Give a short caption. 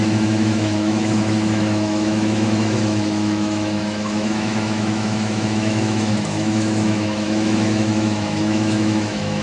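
Electric pet hair clippers running with a steady buzz as they shear a dog's coat.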